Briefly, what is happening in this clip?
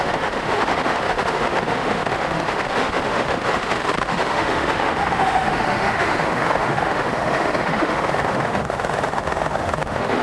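Go-kart engine running hard on track, its pitch rising and falling with speed through the corners.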